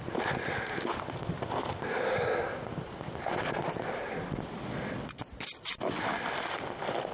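A hiker's footsteps on rock and through brush: irregular scuffs, crackles and clicks of boots and branches rubbing past, with a brief drop-out about five and a half seconds in.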